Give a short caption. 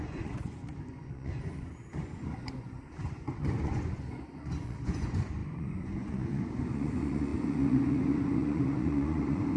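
Mack LEU garbage truck with a Heil Curotto-Can arm: the diesel engine revs up and holds while the truck works a cart. A run of loud bangs and knocks follows as the cart is handled and emptied, with a brief high squeal among them.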